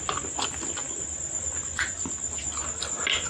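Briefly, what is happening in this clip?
Close-up eating sounds of a man eating rice by hand: soft wet chewing and lip smacks.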